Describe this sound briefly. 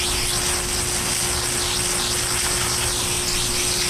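Water from a garden hose spray nozzle hitting a foam ERV filter pad, a steady hissing spray, as the dust is rinsed out of the filter.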